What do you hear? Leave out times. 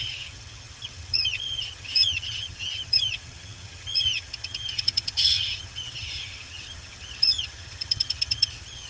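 Arctic terns give alarm calls as they mob people on the ground. Short, sharp, hooked calls come in quick succession, mixed with longer harsh rasping cries and a few quick rattles, over a steady low rumble of wind on the microphone.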